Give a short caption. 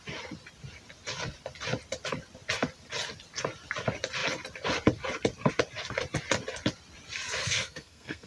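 Banana rice bread batter being stirred by hand in a plastic mixing bowl: an irregular run of wet squelches, clicks and scrapes of the utensil against the bowl, with a couple of brief hissy swishes.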